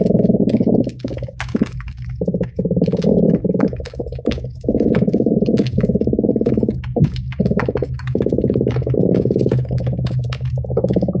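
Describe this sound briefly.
Croakers calling underwater, heard through a hydrophone.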